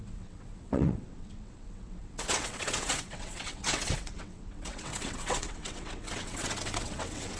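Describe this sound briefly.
Tissue paper in a shoebox rustling and crinkling as a sneaker is handled and laid in it.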